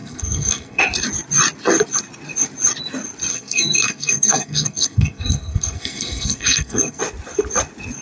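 Pestle grinding a wet paste in a mortar: faint, irregular scraping and clinking strokes.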